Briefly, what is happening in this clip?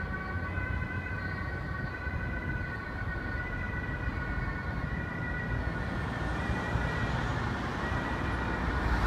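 Emergency vehicles at a standstill.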